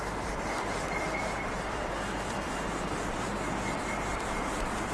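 Felt chalkboard duster rubbing across a blackboard, erasing chalk writing in repeated strokes over a steady background hiss.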